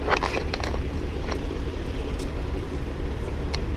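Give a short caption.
Steady low rumble of outdoor background noise.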